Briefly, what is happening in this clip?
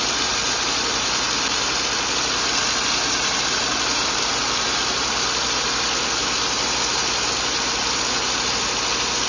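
Engine of a barge sand-unloading pump running steadily, mixed with a constant rush of water from a jet spraying onto the sand in the hold.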